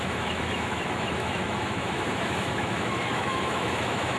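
Floodwater rushing across a road: a steady, even rush of water.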